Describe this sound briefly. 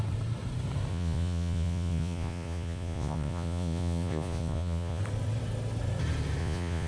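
Off-road 4x4 truck engine running steadily at low revs while crawling the trail, with a few sharp knocks.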